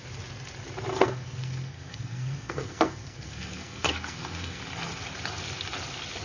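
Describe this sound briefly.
Arbi (taro root) with spices frying in a pan, sizzling steadily.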